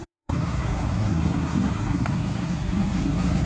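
A motor vehicle engine running as a steady low drone that grows louder toward the end. The sound cuts out briefly just after the start.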